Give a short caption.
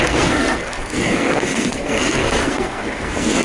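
Kayak paddle strokes splashing.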